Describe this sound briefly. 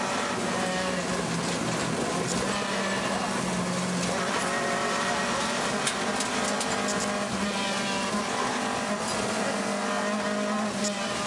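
Citroën AX rally car's engine driven hard, heard from inside the cabin. The engine note climbs under acceleration and drops back at each gear change, several times over.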